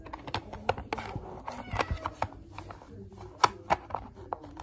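Plastic DVD case and disc being handled: a string of sharp clicks and light rattles, loudest about two seconds in and twice between three and a half and four seconds in.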